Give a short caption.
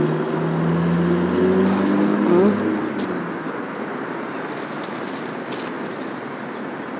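Cars driving past on a busy road, engine and tyre noise swelling and fading with each one.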